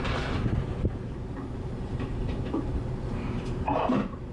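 Knocks and handling noises from a plastic sediment filter housing being wrestled loose, with a few sharp knocks about a second in, over a steady low hum.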